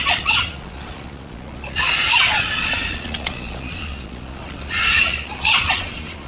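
A flock of macaws flapping their wings and squawking, in about five short bursts, the loudest about two seconds in.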